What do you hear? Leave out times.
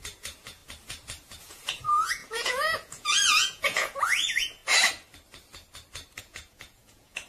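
Indian ringneck parakeet vocalizing close up: high, chattering, speech-like phrases with quick upward whistled glides, in two bouts.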